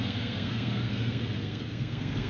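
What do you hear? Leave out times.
Fendt tractor's diesel engine running steadily under load as it pulls a heavy forage wagon full of chopped maize up a stubble-field slope.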